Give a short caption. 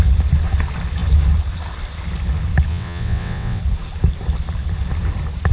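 Water lapping and splashing around a Prijon Seayak 500 LV sea kayak.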